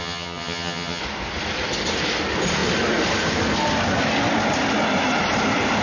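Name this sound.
passing train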